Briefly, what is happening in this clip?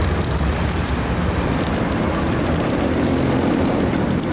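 Steady city traffic rumble from a busy street, with indistinct voices of people nearby.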